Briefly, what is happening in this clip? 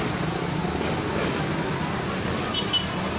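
Steady din of street traffic under a flyover.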